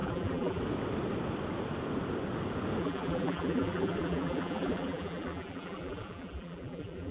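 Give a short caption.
Ocean surf breaking close by, with foamy wash rushing up and draining back over the sand in a steady roar.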